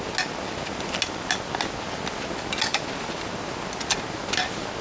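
Steel ratchet buckle of a rolled ratchet strap being handled: irregular sharp metal clicks and clinks, about nine in all, the loudest a close double click near the middle.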